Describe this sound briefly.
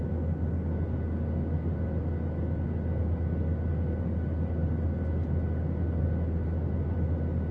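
Steady drone inside an airliner cabin: a constant low hum with a few faint steady tones above it.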